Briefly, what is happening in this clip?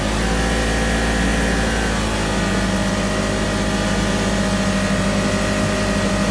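Polaris General XP 1000's twin-cylinder engine running at a steady pace.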